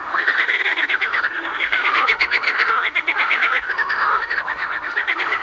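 A chorus of male marsh frogs croaking: many overlapping calls, each a fast rattling run of pulses, swelling and fading in waves. These are the males' spring mating calls.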